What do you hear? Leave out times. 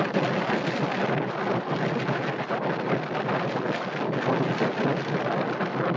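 Strong wind buffeting a compact camera's built-in microphone: a loud, unbroken rushing noise that drowns out everything else.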